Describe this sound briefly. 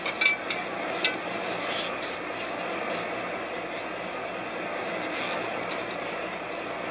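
A purse seiner's engine and deck machinery running steadily.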